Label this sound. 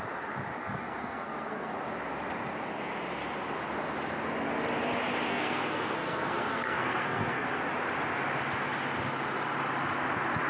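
vehicle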